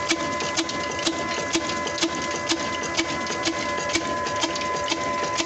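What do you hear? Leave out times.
Old 26 HP desi diesel engine with a big flywheel, running steadily under load driving a chakki flour mill.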